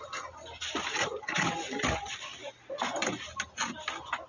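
Irregular light knocks and clicks, several a second, with no steady sound underneath.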